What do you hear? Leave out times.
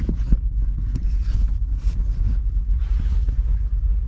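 Rustling, clicks and a couple of knocks as someone gropes about in a dark lorry cab for the light switch, over a steady low hum.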